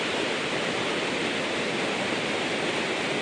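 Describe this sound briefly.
Iguazu Falls' cascades: a loud, steady rush of falling water.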